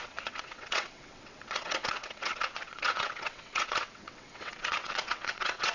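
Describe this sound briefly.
A plastic 3x3 Rubik's Cube being turned fast by hand, its layers clicking and clacking in quick runs of turns.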